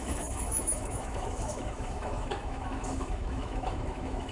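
Steady low rumble with a few brief rustles: handling noise from a camera held against fabric.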